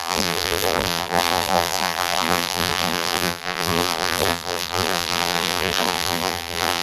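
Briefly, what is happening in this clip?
White plastic bubble mailer being cut open with scissors and torn apart by hand: continuous irregular crinkling and rustling of the plastic, with several sharper snaps.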